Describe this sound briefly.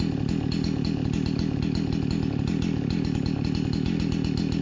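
A two-stroke Husqvarna chainsaw at full throttle, cutting through a log.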